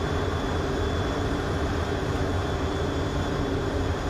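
Carrier fighter jet's engines running steadily at launch power, ready for the catapult shot, heard from inside the cockpit: a loud, even rush with a steady whine over a deep rumble.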